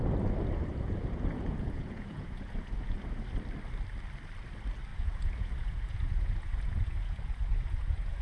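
Wind buffeting the camera microphone: a low, rumbling noise that rises and falls in gusts, stronger at the start and again near the end.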